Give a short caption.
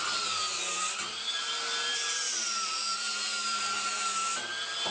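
Cordless angle grinder grinding off protruding bolt ends. A continuous whine drops in pitch while the disc bites into the bolts and rises again as the load eases.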